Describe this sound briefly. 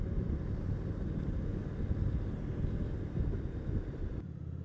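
Honda VT750S motorcycle's V-twin engine running under way, with heavy wind rush on the helmet-mounted microphone.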